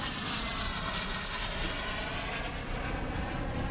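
Turbine engine of a radio-controlled model jet running as the jet lands and rolls out: a steady jet rush with faint falling tones, and a thin high whine that comes in about three seconds in.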